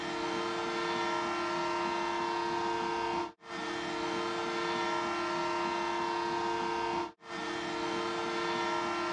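Hockey arena goal horn blasting in long, steady blasts of nearly four seconds each, several tones sounding together, with short breaks between.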